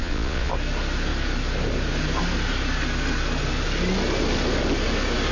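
Land Rover Discovery's engine revving hard under load as it tries to climb a rocky step, with rough noise from tyres scrabbling on the rocks; the revs rise about four seconds in. One wheel is spinning without enough grip, the truck having no lockers and only a centre diff lock.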